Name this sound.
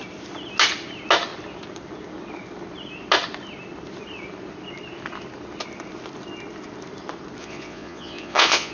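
wood fire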